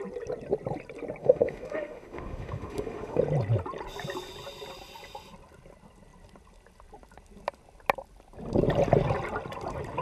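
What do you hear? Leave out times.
Scuba regulator breathing underwater.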